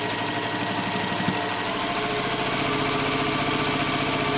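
Electric sewing machine stitching steadily, its motor hum and rapid needle strokes sewing a seam along the line of a paper foundation pattern, with one sharp click about one and a half seconds in.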